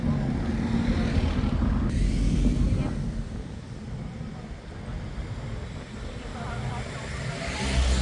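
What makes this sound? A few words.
wind noise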